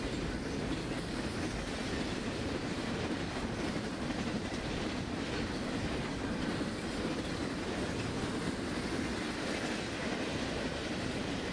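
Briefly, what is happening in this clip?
Freight cars of an intermodal train loaded with highway trailers rolling past, steel wheels on rail making a steady, unbroken noise with faint clicks.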